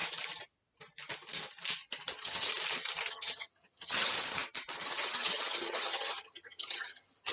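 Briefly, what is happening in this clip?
A paper takeout bag crinkling and rustling as it is unfolded and handled, in bursts with short pauses.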